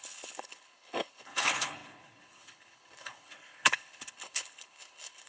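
Rocks tossed by hand onto a pile of rocks, one landing with a sharp clack about three and a half seconds in, followed by a few smaller knocks. A longer scraping rush comes about a second in.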